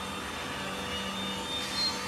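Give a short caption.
CNC jigsaw machine running as it cuts stacked wooden chair parts: a steady mechanical din with high whining tones over a low hum.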